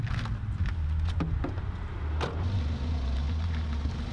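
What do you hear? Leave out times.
Clicks and knocks of a small Toyota hatchback's door being opened and handled, with crunching steps on gravel, over a steady low rumble.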